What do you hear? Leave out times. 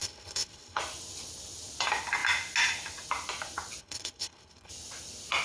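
Diced onion going into a frying pan of browning chicken pieces: about ten light, irregular clicks and taps of kitchenware over a faint, steady sizzle.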